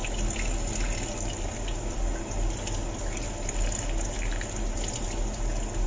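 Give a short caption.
Kitchen tap running in a steady stream into a stainless steel sink, splashing as gloved hands rinse and squeeze boiled dried shark fin under it.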